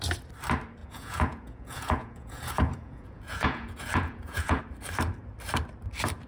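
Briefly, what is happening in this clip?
Gloved hands toss shredded chicken in a stainless steel bowl.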